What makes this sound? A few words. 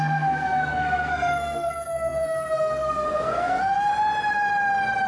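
siren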